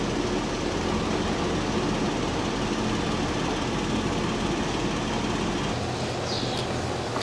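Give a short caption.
Steady low mechanical hum with an even background drone, unchanging throughout: barn machinery noise.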